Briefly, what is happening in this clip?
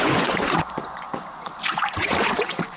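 Paddling a packraft.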